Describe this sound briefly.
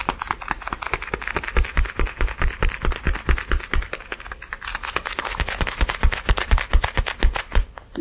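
Black leather gloves creaking and crackling as they are flexed and rubbed right beside a binaural dummy-head microphone.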